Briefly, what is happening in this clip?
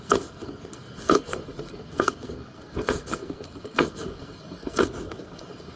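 Chopping with a blade striking a wooden surface.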